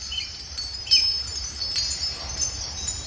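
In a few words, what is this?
wind chime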